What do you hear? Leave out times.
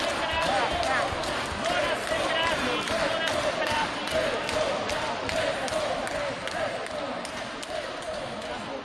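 Hubbub of many people talking at once in the chamber, with frequent sharp knocks scattered through it.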